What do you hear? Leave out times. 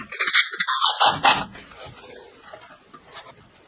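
Scattered knocks and clatter of metal parts being handled and fitted.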